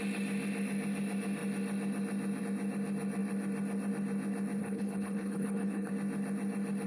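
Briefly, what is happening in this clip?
Diesel locomotive engine sound running steadily, a constant droning hum.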